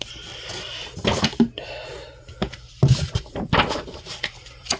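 Comic books being handled in a cardboard box: a soft rustle of paper with several sharp taps and knocks, the loudest about halfway through.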